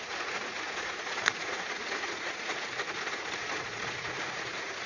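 Rain falling on a car's windshield, heard from inside the car: a faint steady hiss dotted with small drop ticks. One sharp click stands out about a second in.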